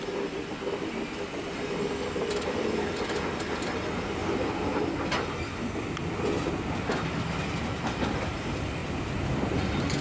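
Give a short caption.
Steam-hauled train heard from an open carriage window: a steady running rumble with wheels clattering over the rail joints and some wheel squeal, growing louder as it goes.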